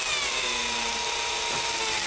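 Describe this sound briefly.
Motorized drill whirring with a hiss, its whine falling slowly in pitch.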